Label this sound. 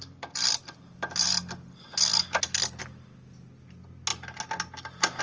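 ratchet wrench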